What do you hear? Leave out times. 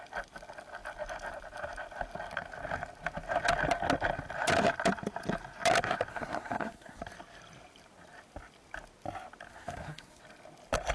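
Underwater noise picked up by a speargun-mounted camera.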